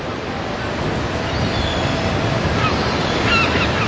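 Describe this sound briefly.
Ocean waves and surf washing steadily.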